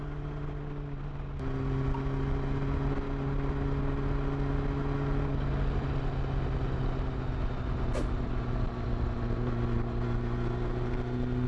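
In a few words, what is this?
motorcycle engine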